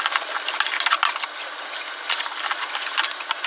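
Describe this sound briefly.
Scattered sharp knocks and clicks as wooden and metal jig parts are handled.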